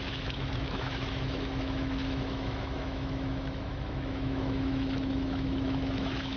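Wind rushing on the microphone and choppy water, over a steady low engine hum from a boat.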